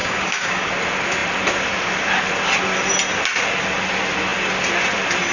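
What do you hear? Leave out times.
Steady background noise of a busy eatery: a constant mechanical hum under a wash of room and street noise.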